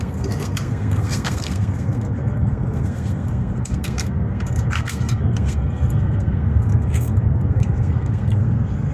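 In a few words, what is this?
handling noise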